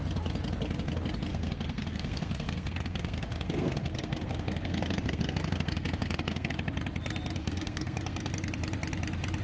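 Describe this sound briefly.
Several motorcycle engines idling and pulling away at low speed as machines ride slowly past one after another. They make a steady, fast engine beat throughout, with no hard revving.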